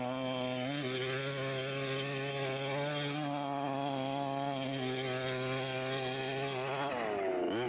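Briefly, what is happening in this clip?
Small two-stroke petrol engine of a 1/5-scale RC monster truck running hard under throttle.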